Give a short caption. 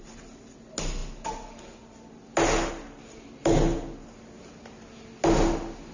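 Hand-kneaded pizza dough thudding against a granite countertop.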